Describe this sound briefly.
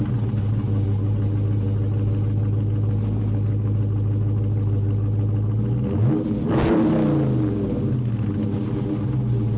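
2021 Dodge Charger R/T's 5.7-litre HEMI V8 heard at the exhaust tip.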